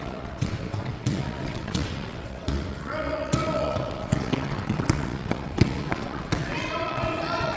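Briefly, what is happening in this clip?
A basketball bouncing on a hardwood gym floor among scattered thumps of play, with background voices of players and spectators, echoing in a large gym.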